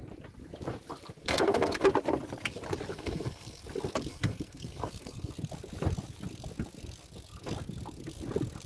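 Handling knocks and rustling on an inflatable fishing boat, with wind on the microphone. A loud crackling burst comes about one and a half seconds in, then irregular knocks.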